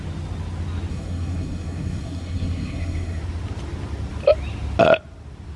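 Two short vocal sounds from a person, about half a second apart, the second one louder and close by, over a steady low hum.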